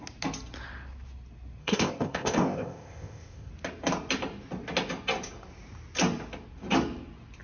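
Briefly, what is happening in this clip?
Scattered sharp metallic clicks and taps, about a dozen, from a screwdriver and small screws being worked at the stainless steel top panel of an espresso machine.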